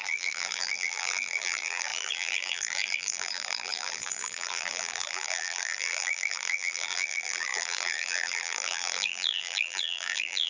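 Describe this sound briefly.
Many small birds chirping and twittering together in a continuous, dense chorus of short, quick calls.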